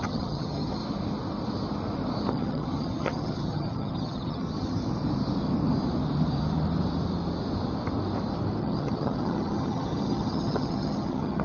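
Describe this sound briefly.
Insects in the grass giving a steady high-pitched trill, over a low rumbling noise.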